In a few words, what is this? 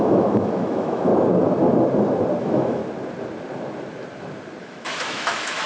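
thunderstorm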